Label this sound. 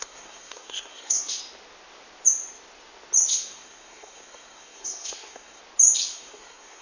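animal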